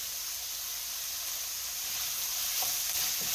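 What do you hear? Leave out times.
Chopped onions, peppers and carrots sizzling in oil in a ceramic-lined frying pan, a steady hiss.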